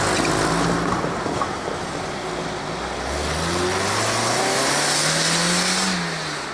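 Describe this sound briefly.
Road traffic driving over the crossing.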